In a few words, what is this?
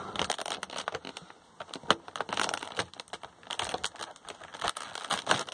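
plastic packaging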